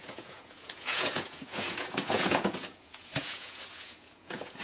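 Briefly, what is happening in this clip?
Plastic packaging crinkling and rustling as wrapped items are handled and lifted out of a cardboard box, in irregular bursts with short quieter gaps.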